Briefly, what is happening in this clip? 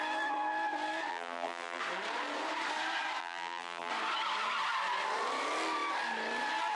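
Cars drifting: tires squealing without a break, the squeal wavering in pitch, over engines revving up and down.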